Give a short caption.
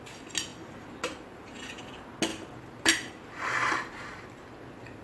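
Four sharp clinks of a metal spoon against a metal serving dish.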